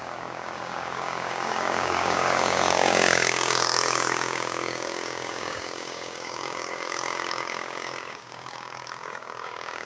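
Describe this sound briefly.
Road traffic: motor vehicles passing close by over a steady background hum.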